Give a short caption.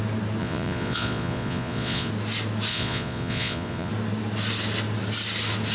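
Hands rubbing and mixing a crumbly wheat-flour, semolina and ghee mixture in a steel bowl: irregular gritty scraping of the mix and fingers against the metal.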